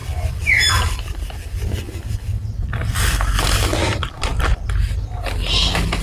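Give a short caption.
Granulated sugar poured from a plastic bag into a pot of water: a faint hiss of grains into the water with crinkling of the bag.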